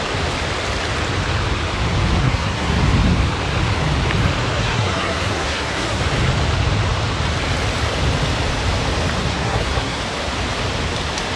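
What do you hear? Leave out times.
Steady rush of flowing stream water.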